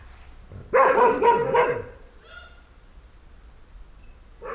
Nearby a historical mill a private garden with a dog run. The sound of four dogs welcoming a stranger until finally the owner calls them to be silent.
Enscherange, Rackesmillen, Hunde
Nahe einer historischen Mühle ein privater Garten mit frei laufenden Hunden. Das Geräusch von vier Hunden, die einen Fremden begrüßen, bis der Besitzer sie schließlich zur Ruhe ruft.
Enscherange, Rackes Millen, chiens
A proximité d’un moulin historique, un chien court dans un jardin privé. Le bruit de 4 chiens qui accueillent un étranger jusqu’à ce que leur propriétaire leur intime l’ordre de se taire.
Kiischpelt, Luxembourg, 13 September 2011